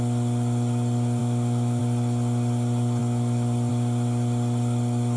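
Steady low hum, unchanging in pitch and level, from the vape chamber system's pump running while vapour is delivered into the chamber.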